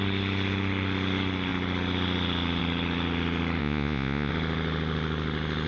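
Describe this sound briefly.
Scania 114G 340's 11-litre six-cylinder diesel pulling a weight sledge at full load, its pitch sinking slowly as the sledge's drag builds.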